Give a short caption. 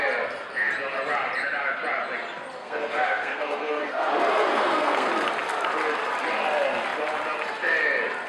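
Basketball dribbled on a hardwood gym floor during live play, a run of short bounces, over the voices of a crowd in the stands.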